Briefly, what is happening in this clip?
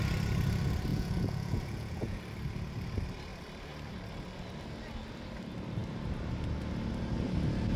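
Wind buffeting a phone's microphone while riding a bicycle along a road.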